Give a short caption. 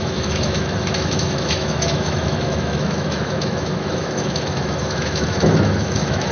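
Steady rain during a thunderstorm.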